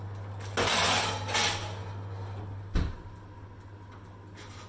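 A metal baking tray scrapes and clatters twice as it slides onto an oven rack. About three seconds in comes a single heavy knock as the oven door shuts.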